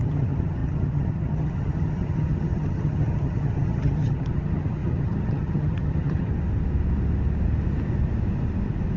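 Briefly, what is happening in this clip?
Steady low road and engine rumble heard inside a moving car's cabin at highway speed.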